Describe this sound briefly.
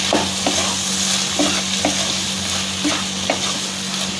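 Taro stolons and shrimp frying in oil in a non-stick wok, sizzling steadily as a spatula stirs the freshly added spice powders through them.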